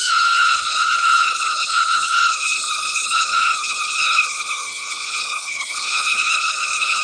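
Random orbital sander running with semi-aggressive sandpaper on the charred interior of a whiskey barrel: a steady high whine that wavers slightly in pitch, then winds down as it is switched off near the end.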